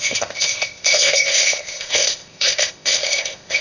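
A bundle of wooden-handled paint brushes rattling together and being dropped into a ceramic jar: a run of light clicks and clatters.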